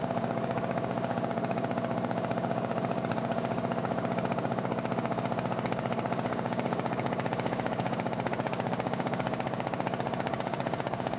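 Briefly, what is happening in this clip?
Small motorboat's engine running steadily at a constant speed, a rapid, even putt-putt with a steady hum.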